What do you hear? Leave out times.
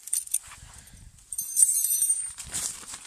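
Metal tent pegs clinking and jangling as they are picked out and handled, a few scattered clicks first.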